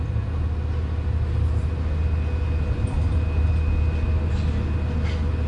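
Monorail train running along its guideway, heard from inside the front car: a steady low rumble with a few faint, even whining tones above it.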